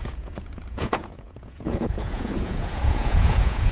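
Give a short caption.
Skis on snow.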